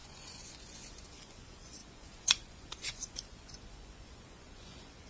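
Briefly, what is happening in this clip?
A few sharp clicks.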